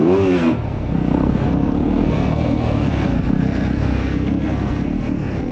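Motocross bike engine: one quick rev that rises and falls in pitch right at the start, then running at a steady pitch.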